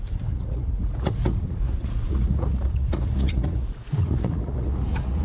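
Wind buffeting the microphone on a small open boat at sea, with scattered sharp knocks and clicks.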